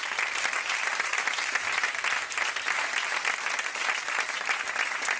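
Audience applause: a room full of people clapping, breaking out all at once and staying dense and steady.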